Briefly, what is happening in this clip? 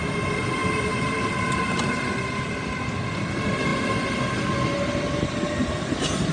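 LNER Azuma train pulling away close by. Its traction motors whine in several steady tones that rise slowly in pitch as it gathers speed, over a heavy rumble of wheels on rail.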